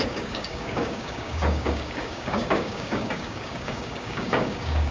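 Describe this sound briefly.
Banana slices deep-frying in hot oil in a wok, the oil sizzling with a steady crackle of small pops. The slices are browning, close to done.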